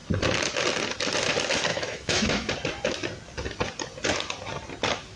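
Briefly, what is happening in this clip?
Paper rustling and crinkling as a handmade paper blind bag is handled and opened.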